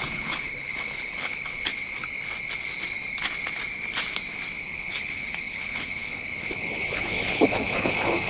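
Night chorus of crickets and other insects: a steady, high chirring in two pitch bands. Scattered light clicks run through it, with a few slightly louder rustles and knocks near the end.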